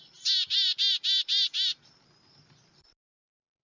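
Black-capped chickadee giving its chick-a-dee call: a quick run of about six harsh, repeated 'dee' notes starting about half a second in. Fainter high notes come before and after, and the sound cuts off suddenly near the end.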